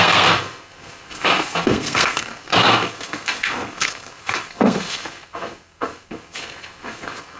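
Scattered thuds, knocks and paper rustling as people stand up, gather papers and move chairs and books at courtroom benches.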